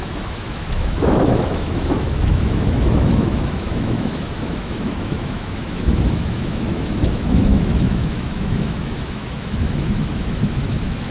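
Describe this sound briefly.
Steady pouring rain with rolling thunder.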